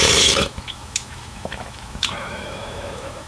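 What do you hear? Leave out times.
Close-up eating of pho.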